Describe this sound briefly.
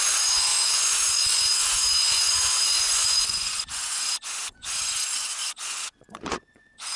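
Power grinder sharpening a brush cutter's shredder blade.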